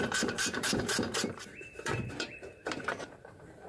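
Sheet shroud of a Briggs & Stratton Vanguard V-twin being worked loose and lifted off the engine: a run of irregular scraping, rubbing and clicking that thins out and goes quiet near the end.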